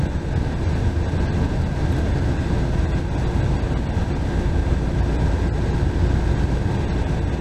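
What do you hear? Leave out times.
Steady low rumble of a bus travelling at highway speed, its engine and tyre noise heard from inside the cabin, with a faint steady whine above it.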